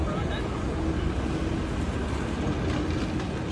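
Street noise: a steady low rumble of traffic with indistinct voices of passers-by.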